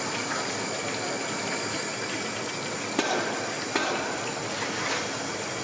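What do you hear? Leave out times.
Quail pieces deep-frying in hot oil in a kadai, a steady sizzle.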